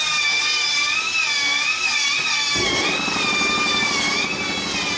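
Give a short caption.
Handheld grinder cutting metal, a high whine whose pitch wavers as the load changes.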